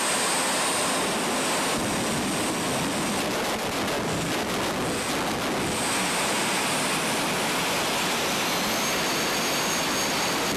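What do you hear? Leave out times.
Jet-powered drag-racing funny cars' turbine engines running at the starting line.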